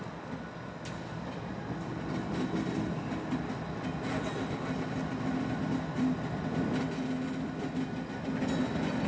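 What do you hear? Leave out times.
Two GE ES44AC diesel-electric locomotives pulling a train past at close range, their V12 engines running with a steady low drone that grows louder as they come alongside.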